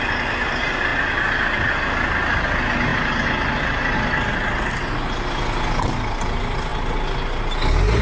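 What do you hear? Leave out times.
DAF XF105's Paccar MX 460 six-cylinder diesel engine idling steadily.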